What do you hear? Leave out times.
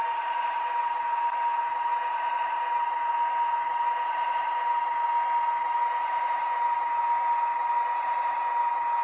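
N-scale model locomotive running on the layout: the electric motor gives a steady, unchanging whine over the rolling noise of the wheels on the track.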